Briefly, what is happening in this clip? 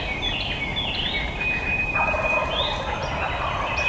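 Wild turkey gobbling in the distance over a dawn chorus of songbirds singing short repeated phrases.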